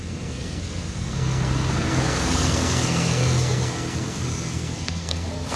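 A motor vehicle's engine drone that swells to a peak about three seconds in and then eases off, with a single sharp click near the end.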